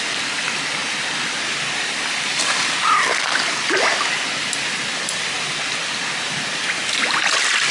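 A small hooked mirror carp splashing and thrashing at the surface close to the bank as it is played in: two bursts of splashing, one about three seconds in and another near the end.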